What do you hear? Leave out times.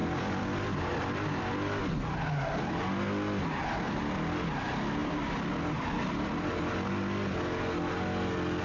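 Drift car engine revving up and down over and over as it slides through corners, with tyres screeching, heard from inside the cabin.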